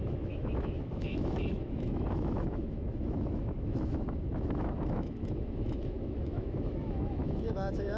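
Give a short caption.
Wind buffeting the microphone of a camera riding at speed: a dense, rough rumble throughout, with snatches of voices breaking through now and then.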